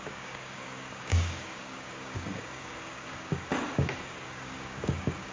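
Playing cards being handled and laid down on a table: one sharp knock about a second in, then a run of light taps and clicks.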